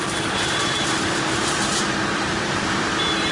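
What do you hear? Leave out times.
Takano B201-1500 slitter rewinder running at speed while slitting PE-laminated cup stock: a steady mechanical hum with one strong constant tone over broad machine noise.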